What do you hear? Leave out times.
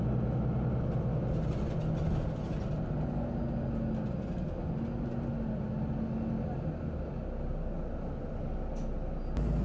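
Volvo B9TL double-decker bus's six-cylinder diesel engine heard from the upper deck.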